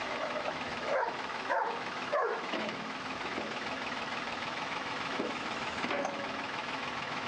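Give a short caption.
Backhoe engine running steadily, while a German Shepherd barks at the bucket in short bursts, several times over.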